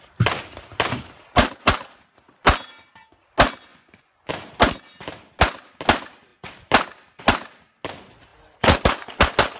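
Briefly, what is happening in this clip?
Competition pistol fire during a timed practical shooting stage: dozens of sharp shots, mostly in quick pairs and short strings, with brief pauses between strings.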